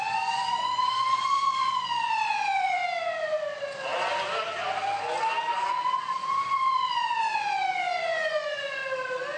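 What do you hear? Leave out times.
A siren wailing.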